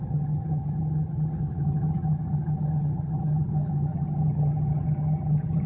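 An engine idling steadily: an even, deep rumble with a steady whine above it.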